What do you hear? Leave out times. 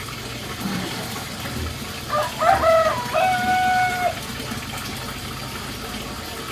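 Water trickling in a stream.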